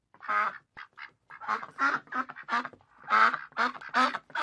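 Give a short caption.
A duck quacking.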